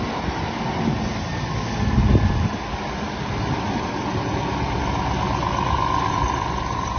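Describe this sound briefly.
Scania R450 tractor unit's 13-litre six-cylinder diesel running as the truck drives slowly around the yard.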